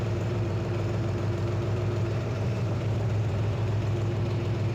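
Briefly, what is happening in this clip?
John Deere 5105 tractor's three-cylinder diesel engine running steadily, heard from the driver's seat.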